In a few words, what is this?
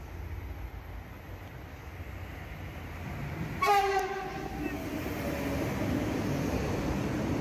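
train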